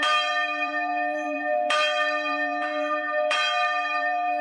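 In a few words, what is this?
church bell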